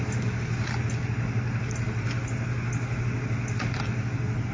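A few light clicks and taps over a steady low hum, with faint small ticks coming at a regular pace.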